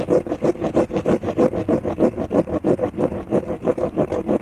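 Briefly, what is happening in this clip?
Plastic spirograph gear rolling inside a toothed ring, its teeth clicking against the ring's teeth in a rapid rattle as a pen pushes it round on paper.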